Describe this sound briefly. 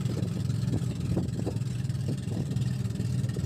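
Motorised outrigger boat's engine running steadily under way, a loud, even low drone, with the rush of water and wind over it.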